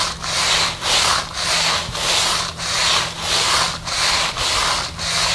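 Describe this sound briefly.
Stiff-bristled deck scrub brush scrubbing a wet, greasy tiled floor soaked with degreaser solution.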